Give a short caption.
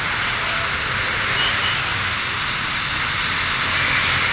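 Distant aircraft engine noise at an airport: a steady low rumble with a broad hiss over it.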